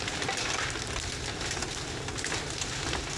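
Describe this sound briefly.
Large house-roof fire, the attic burning through the roof, with a steady rush of flames and many sharp crackles and pops of burning timber.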